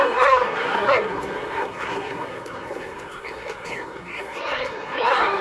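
Gentoo penguins calling: wavering, braying cries from several birds, strong at first, dying down in the middle with a few short higher chirps, then rising again near the end.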